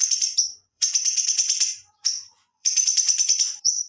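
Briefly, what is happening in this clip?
Male white-rumped shama (murai batu) singing loudly and continuously: rapid trills and gliding whistles run into harsh, rattling rapid-fire phrases, broken by brief pauses.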